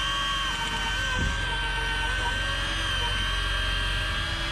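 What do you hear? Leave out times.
A motor whining steadily at a high pitch that wavers slightly, over a low hum.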